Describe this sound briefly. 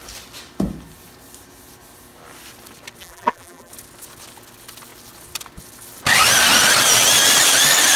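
Electric buffer polishing car paint with a compounding pad and polish.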